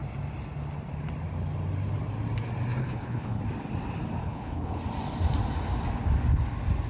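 Gusty outflow wind rushing and buffeting the microphone with a low rumble, swelling in stronger gusts near the end, with a few sharp ticks.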